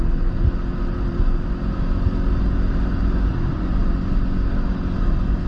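Kawasaki Versys-X 300's parallel-twin engine running at a steady speed while the bike rides a gravel road. Steady wind and road noise run underneath.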